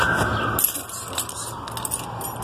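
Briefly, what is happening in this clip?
Emergency vehicle siren wailing.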